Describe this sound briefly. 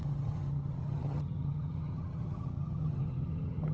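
Yamaha Tracer 900 GT's three-cylinder engine, likely through an Akrapovic exhaust. It first runs low and uneven.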